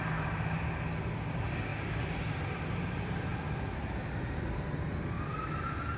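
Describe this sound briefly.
Airbus A320's twin jet engines at taxi power.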